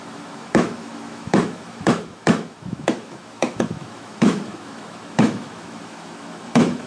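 A series of about ten sharp taps or knocks, irregularly spaced over about six seconds, over the steady hum of an electric fan.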